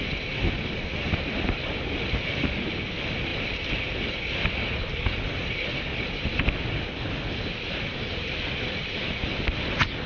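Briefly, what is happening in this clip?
Steady wind rushing over the microphone of a road cyclist's action camera at about 36–39 km/h, over the hum of the bike rolling on asphalt.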